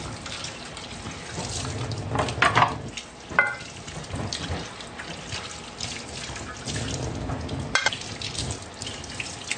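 Tap water running and splashing off non-stick waffle-maker plates as they are rinsed in a stainless steel sink. A few sharp clinks come through the splashing, the sharpest about eight seconds in.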